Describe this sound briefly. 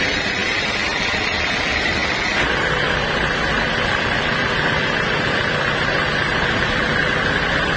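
Band sawmill cutting a teak log: the blade running through the wood over the saw's motor, a steady loud sawing noise whose tone shifts abruptly several times.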